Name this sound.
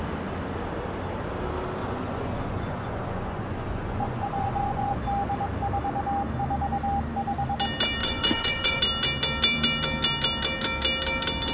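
crossing bell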